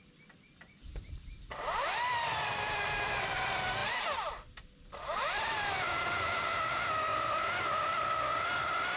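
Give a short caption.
Gas chainsaw cutting through a large red oak limb, run at full throttle in several bursts with short drops to idle between. The engine's pitch dips and rises as the chain works in the wood.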